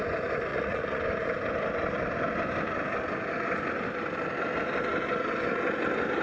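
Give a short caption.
Radio-controlled scale model trucks driving over gravel, their motors and gearboxes giving a continuous, steady drone.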